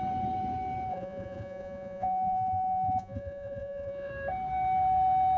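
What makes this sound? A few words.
level crossing siren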